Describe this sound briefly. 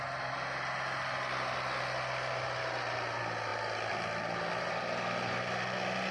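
John Deere 5310 tractor's diesel engine running under load as it pulls a trailer piled high with sugarcane.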